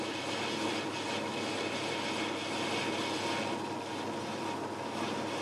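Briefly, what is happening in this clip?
Boxford metal lathe running with a cutting tool turning a small metal part, a steady noise of motor and cutting with a constant hum.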